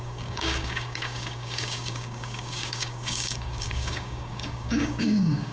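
Paper handled on a desk: a sheet rustling and tapping into place, with one sharp click about half a second in and a few lighter clicks and rustles after. A short falling vocal murmur comes near the end, over a steady low electrical hum.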